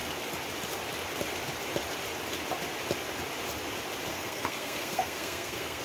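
Steady rain hiss, with a few sharp knocks scattered through it from a cleaver chopping on a wooden board and a wooden pestle pounding in an earthenware mortar.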